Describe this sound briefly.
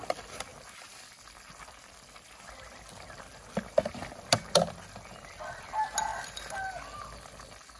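Chickens clucking in the background.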